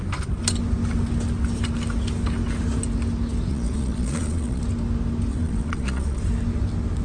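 Scattered light metallic clicks and taps as a rescue stabilization strut is backed out and extended against an overturned car. Under them runs a steady low hum, with a faint steady tone joining it about half a second in.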